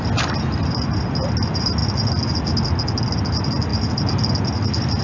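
Crickets trilling steadily in a high continuous band over a loud, even low rumble, with a sharp click just under half a second in.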